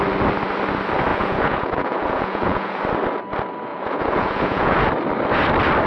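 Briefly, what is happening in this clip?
Onboard microphone of a foamboard RC P-38 Lightning in flight: loud wind rush over the mic with the faint steady whine of its motors.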